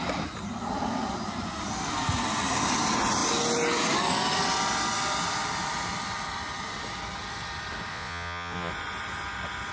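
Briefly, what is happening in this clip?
Brushless-motor Kyosho Mad Force RC car whining at speed as it drives past.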